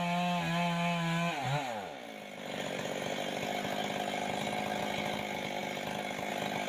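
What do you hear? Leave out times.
Stihl MS 382 two-stroke chainsaw.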